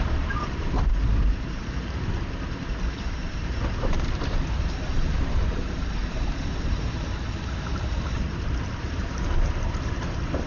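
Mitsubishi Montero engine running at crawling speed over a rocky trail, a steady low rumble heard from inside the cabin. Sharp knocks from the rocks come about a second in and again around four seconds in.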